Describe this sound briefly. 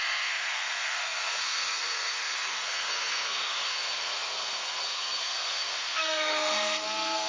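DeWalt plunge router on a CNC gantry cutting MDF at a raised speed: a high steady whine over the hiss of the bit chewing through the board.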